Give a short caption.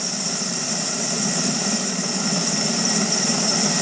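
Erickson S-64 Aircrane heavy-lift helicopter running steadily: a constant high turbine whine over a low drone.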